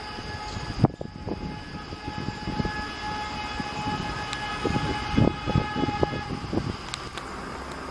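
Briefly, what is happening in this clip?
Vande Bharat Express (Train 18) sounding a long, steady multi-tone horn as it approaches at speed.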